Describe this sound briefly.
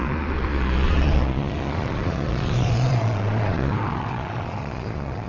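Road traffic on a multi-lane highway.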